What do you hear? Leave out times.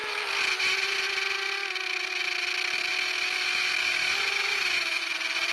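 Racing quadcopter's electric motors and propellers whining, heard close from the onboard camera.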